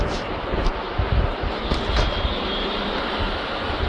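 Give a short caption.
Handling noise from a phone microphone rubbing against cradle cloth.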